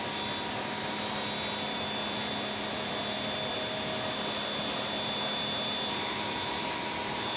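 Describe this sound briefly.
High-pressure washer running steadily, its water jet blasting moss and grime from between the stones of a pebble floor: a continuous hiss of spray with a steady motor hum and whine.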